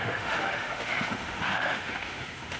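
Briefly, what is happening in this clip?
Loose rocks and gravel crunching and clattering under the tyres of a Jeep Wrangler crawling down a rocky trail.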